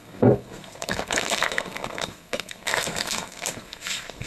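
Foil snack wrapper being handled and peeled open, with irregular crinkling and crackling from about a second in. A short low thud about half a second in is the loudest moment.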